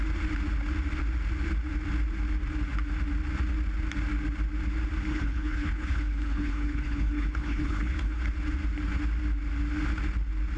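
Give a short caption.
Skoda Forman car's engine and road noise while driving, a steady drone that holds at an even pitch.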